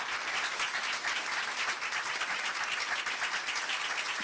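An audience applauding: many hands clapping together at a steady level.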